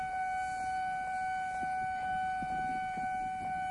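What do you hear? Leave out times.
Railway level-crossing warning bell sounding a steady, pulsing tone throughout.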